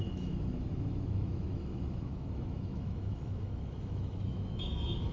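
Steady low outdoor rumble, with a sharp click near the end followed by a high, thin tone.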